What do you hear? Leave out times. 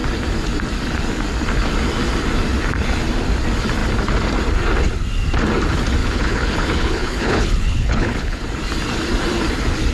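YT Decoy electric mountain bike ridden downhill on a dirt trail: a steady rush of tyres on the ground and the bike's parts rattling over roots and bumps, with wind rumbling on the microphone.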